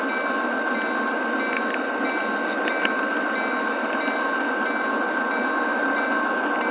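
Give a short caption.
Model railroad train running along the track, heard from a camera riding on the train: a steady rolling noise with a constant high whine and a few light clicks.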